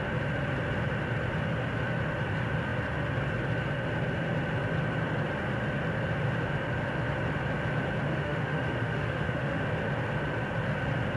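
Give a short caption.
Nuri launch vehicle's third-stage 7-tonne-class liquid rocket engine firing in a long steady burn on an altitude-simulation test stand: a loud, unchanging rush of exhaust with a steady high whine running through it.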